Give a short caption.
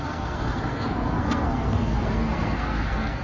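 Road traffic.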